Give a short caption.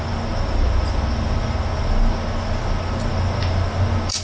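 Screwdriver turning out the motor-bracket screws inside a UHER 4000 L portable tape recorder: a few faint scattered clicks of metal on metal.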